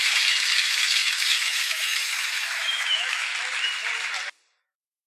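Studio audience applauding, cut off abruptly about four seconds in.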